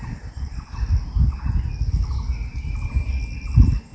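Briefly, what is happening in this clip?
Wind gusting over the microphone, with a bird calling several times and a steady high chirring throughout.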